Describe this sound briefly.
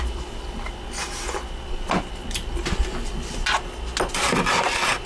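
Metal spoon scraping and chipping at thick frost build-up inside a freezer. It gives scattered sharp scrapes and knocks.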